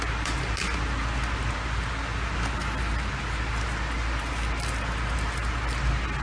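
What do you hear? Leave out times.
Handling noise from a smartphone and small plastic parts.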